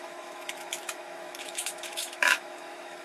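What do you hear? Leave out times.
Irregular clicks and cracks of crab shells being pulled apart and cleaned by hand, over a steady low hum. A short hiss comes in late on.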